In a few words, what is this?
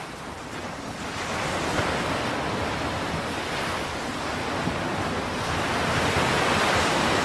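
ocean waves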